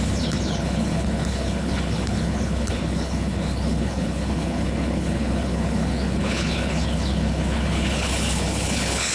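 Steady low rumble of city ambience and distant traffic, with a few faint high chirps. Near the end comes a brief rustle as the phone is moved.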